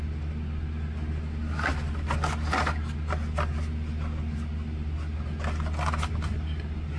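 Carded blister packs of toy cars being handled and swapped: scattered crinkles and clicks of plastic and cardboard, clustered about two seconds in and again around six seconds, over a steady low hum.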